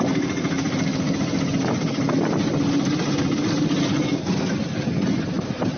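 Vehicle engine running steadily, heard from inside the cabin, with a few short rattling knocks.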